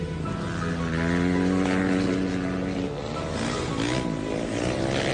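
Dirt-track motorcycle engine revving hard as the bike is slid sideways around a dirt oval. The engine note dips and climbs again about four seconds in.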